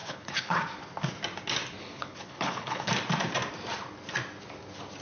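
Scattered clicks and knocks of a glass blender jug holding whole roasted almonds as it is handled and its lid is fitted.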